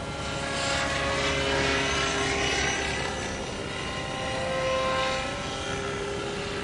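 Radio-controlled model helicopter flying: the whine of its motor and rotor blades glides up and down in pitch as it moves about, swelling louder about one and a half seconds in and again about four and a half seconds in.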